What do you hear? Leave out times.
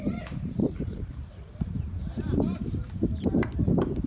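Indistinct voices of people talking and calling out.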